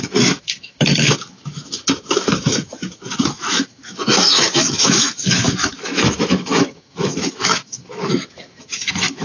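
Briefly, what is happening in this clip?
Cardboard shipping case being opened and lifted off a stack of sealed hobby boxes.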